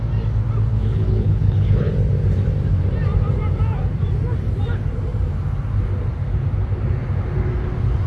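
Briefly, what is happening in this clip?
A motor vehicle's engine running steadily nearby.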